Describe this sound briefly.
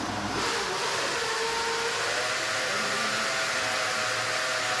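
A machine running with a loud, steady rushing noise and a faint whine that climbs slightly.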